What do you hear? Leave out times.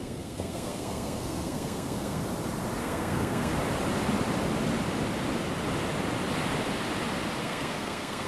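Steady rushing of water like ocean surf, with no distinct tones or impacts.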